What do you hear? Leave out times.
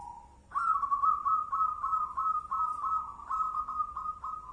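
Zebra dove (perkutut) cooing.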